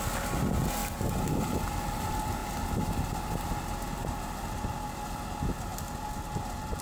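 Farmtrac 6080 tractor's diesel engine running steadily under load as it pulls a mouldboard plough through the soil, fading slightly as it moves away, with wind buffeting the microphone.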